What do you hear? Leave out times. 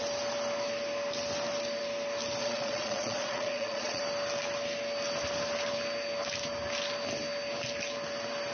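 Vacuum cleaner running with a steady whine and rush of suction.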